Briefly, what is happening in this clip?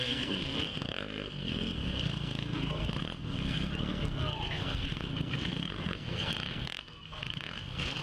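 Enduro motorcycle engines revving up and down as the bikes ride the course, with people talking nearby.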